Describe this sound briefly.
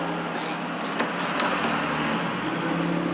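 A power ratchet spinning a socket on a long extension, running down a rear sway bar bushing bracket bolt with a steady whir.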